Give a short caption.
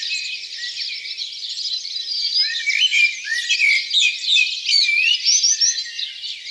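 Dawn chorus.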